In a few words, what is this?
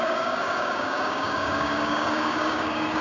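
electric motorbike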